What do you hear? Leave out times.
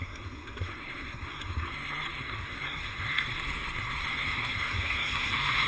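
Steady rushing noise of a mountain bike descending a paved road at speed: wind over the camera's microphone and tyres rolling on asphalt.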